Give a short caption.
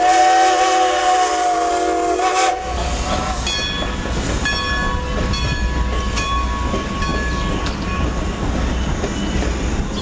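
Strasburg Rail Road No. 90, a 2-10-0 Decapod steam locomotive, sounds its chime steam whistle in a long blast of several notes at once.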